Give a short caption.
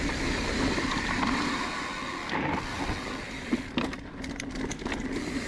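Mountain bike riding fast down dirt singletrack: a continuous rush of tyre and wind noise, with irregular clunks and rattles as the bike hits roots and compressions.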